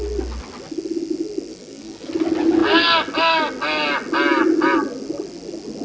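Birds calling. A low warbling call repeats throughout, and about three seconds in, one bird gives five loud harsh calls in quick succession, about two a second.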